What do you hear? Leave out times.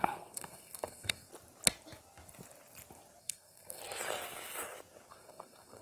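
Close-miked eating by hand: mouth smacks, chewing and crunching, with sticky squelches of fingers working rice and curry on a plate.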